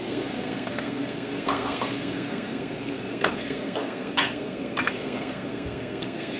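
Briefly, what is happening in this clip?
Metal utensil knocking and scraping in a pan.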